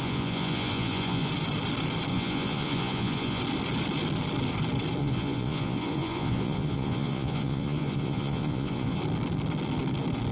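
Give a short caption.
Harsh noise wall played through a Laney guitar amplifier and speaker cabinet: a loud, dense, unchanging wall of distorted static.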